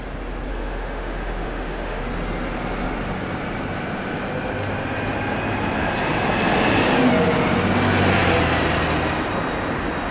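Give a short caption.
City street traffic.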